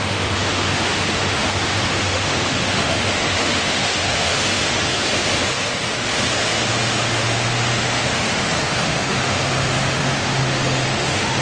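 Steady rushing noise of ocean surf breaking on the beach, loud and even throughout.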